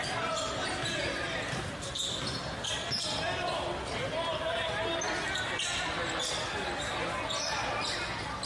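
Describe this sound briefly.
A basketball bouncing on a hardwood gym floor, with many sharp knocks scattered among the talk of spectators, all echoing in a large gymnasium.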